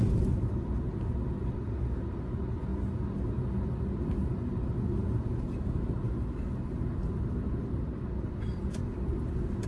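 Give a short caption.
Steady low rumble of a car's engine and tyres on the road, heard from inside the cabin while driving, with a few short knocks and rattles.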